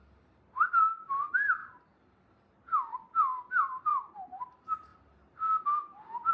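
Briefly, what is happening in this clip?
Recorded birdsong played back.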